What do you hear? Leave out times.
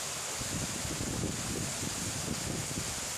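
Steady hiss of heavy rain.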